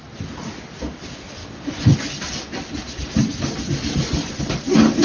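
Paper towel rubbing back and forth on the plastic case of a Samsung SyncMaster 700s CRT monitor, faint quick scrubbing strokes that start about two seconds in.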